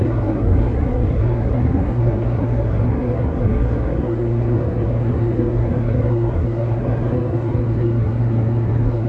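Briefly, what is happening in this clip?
Steady engine drone and tyre noise heard inside a Daihatsu Gran Max cabin cruising at highway speed.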